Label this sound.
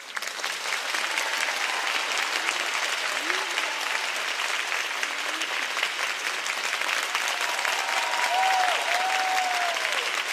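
audience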